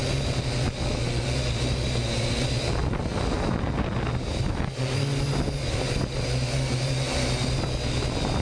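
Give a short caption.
Drone's electric motors and propellers whirring steadily in flight, heard loud and close from a GoPro hanging beneath it, the hum shifting in pitch and level now and then as it manoeuvres.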